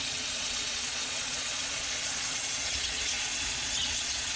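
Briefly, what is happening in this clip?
Garden hose spray nozzle spraying water into a concrete basin.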